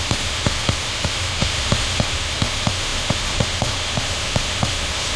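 Stylus tapping and scraping on a tablet screen as an equation is handwritten: small, irregular clicks, several a second, over a steady low hum.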